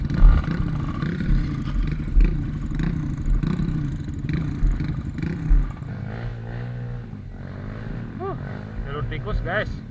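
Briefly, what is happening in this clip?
Trail motorcycle engines running at low revs on a dirt climb, with people's voices over them.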